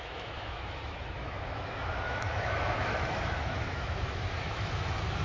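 Jet engines of an arriving easyJet Airbus A320, growing steadily louder as it comes closer, with a faint high whine over the noise.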